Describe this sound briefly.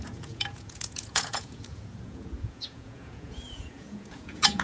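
Scattered sharp clicks and light knocks of FPV quadcopter frames and propellers being handled, in small clusters.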